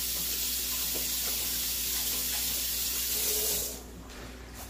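Kitchen faucet running as hands are rinsed under it, a steady rush of water that is shut off about four seconds in.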